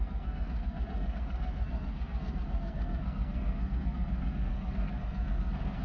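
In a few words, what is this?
diesel locomotive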